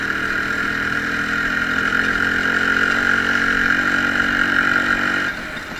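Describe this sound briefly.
Motorcycle engine running under way.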